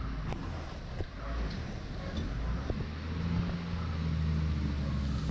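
Diesel engine of a Tata tipper truck running, a steady low drone that gets louder about halfway through.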